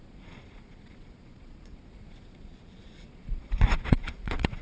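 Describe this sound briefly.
Handling noise.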